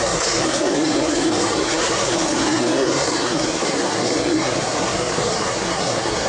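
Propane forklift engine running as the truck moves about the loading dock, a steady hum with a low tone that fades out about four and a half seconds in, over a constant mechanical noise. One sharp click comes under half a second in.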